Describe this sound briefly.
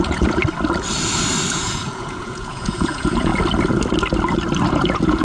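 Underwater sound of scuba exhalation bubbles gurgling and rushing in uneven surges, heard through the camera's housing.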